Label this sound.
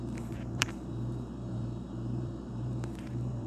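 hum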